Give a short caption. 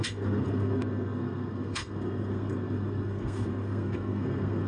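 A steady, loud motor hum, like a kitchen extractor fan, with three sharp clinks of tableware.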